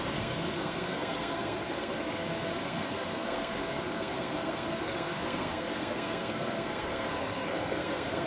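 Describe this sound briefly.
Porsche Boxster S climate-control blower fan running steadily in the cabin over the flat-six engine idling.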